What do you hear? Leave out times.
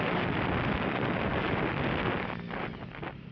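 Motorcycle engine heard from the rider's own bike.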